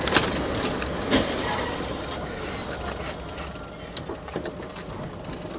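Steady road and cab noise of a vehicle driving on a wet road. Two sharp bangs about a second apart near the start come as an SUV just ahead crashes off the road.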